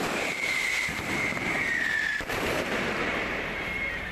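Fireworks going off overhead in a dense, continuous crackle of pops. A high whistle sounds from about half a second in to past two seconds, falling slightly in pitch, and returns faintly near the end.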